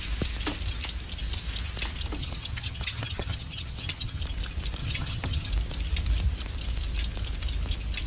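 Steady low hum with many faint, irregular clicks and crackles, the background noise of an old film soundtrack.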